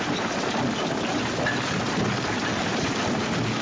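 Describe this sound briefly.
Lippmann 3862 single-toggle jaw crusher crushing quarry rock: a loud, continuous, dense clatter of stone cracking and knocking in the jaws.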